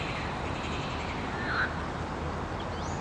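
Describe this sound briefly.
Outdoor park ambience.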